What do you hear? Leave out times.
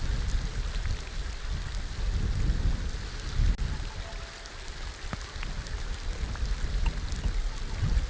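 Rain falling steadily on water, a dense hiss with scattered sharp drop ticks.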